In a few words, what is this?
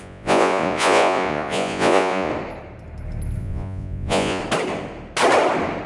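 pistol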